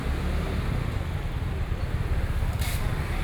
花蓮市民生里, Taiwan - soundwalk
Traffic Sound, Through the different streets, Walking into the street markets and shops
Binaural recordings
Zoom H4n+ Soundman OKM II
Hualian City, Hualien County, Taiwan